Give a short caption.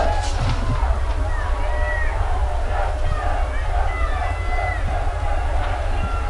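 Scattered shouts and talk from lacrosse players and sideline spectators after a goal, over a steady low hum.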